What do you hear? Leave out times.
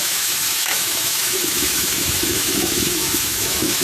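Sliced ash gourd frying in oil in a karai, a steady soft sizzle.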